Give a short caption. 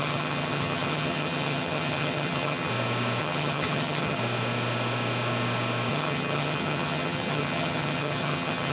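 Steady electric machinery hum: a constant low drone with several fixed tones above it that do not change.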